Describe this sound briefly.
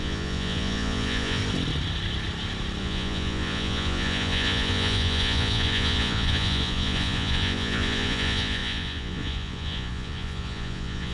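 Off-road trail motorcycle engine riding along a dirt track, its revs rising and falling over and over as the rider works the throttle and gears. A hiss rides over it and swells at times.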